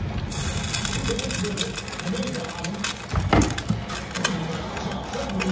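A single sharp knock about three and a half seconds in as a spatula is put down after stirring a skillet of gravy, over faint background voices.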